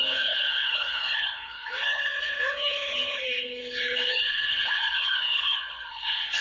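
Small white fluffy dog howling in a string of long, wavering notes that slide in pitch, with short breaks between them.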